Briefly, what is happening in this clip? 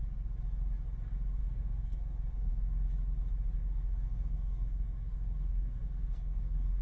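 A 2001 Camaro's 3.8-litre V6 idling steadily, heard from inside the cabin, while the steering wheel is worked from lock to lock to push fluid through a freshly refilled power steering system and bleed out the air.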